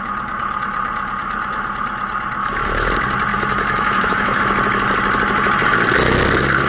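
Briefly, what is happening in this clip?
Pietenpol Air Camper's engine and propeller running at low power.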